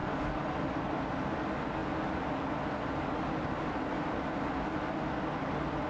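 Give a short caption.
Steady, loud machinery drone of a research ship, with several steady hum tones running underneath.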